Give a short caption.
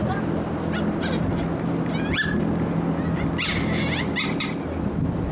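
Several short, high bird chirps scattered over faint outdoor quiet with a low steady hum.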